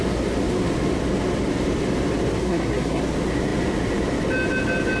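Steady hum inside a Taipei Metro Wenhu Line Innovia APM 256 car standing at a station. About four and a half seconds in, a rapid high two-tone beeping starts: the door-closing warning before departure.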